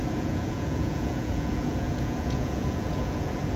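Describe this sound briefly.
Electric passenger train standing at the platform with its ventilation and auxiliary equipment running: a steady hum and hiss with a few constant tones.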